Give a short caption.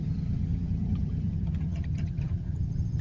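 A 1995 Ford Mustang GT's 5.0 L (302) V8 idling, heard from inside the cabin, with an uneven beat.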